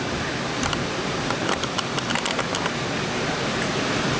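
Model train running along the layout's track, a steady rushing noise with a cluster of light clicks about one to three seconds in.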